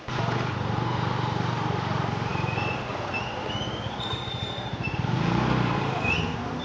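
Old motorcycle engine running with a low, even pulsing, swelling in loudness about four and a half seconds in, with a few short high chirps over it.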